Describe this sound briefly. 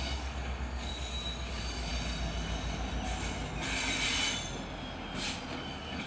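EMD SD75I diesel-electric locomotive working slowly past with freight cars.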